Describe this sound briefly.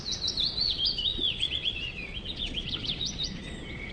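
A songbird singing in several bursts of quick, warbling high phrases.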